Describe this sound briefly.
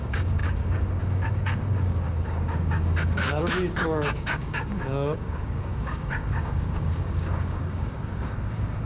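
Dogs panting in a sandy play yard.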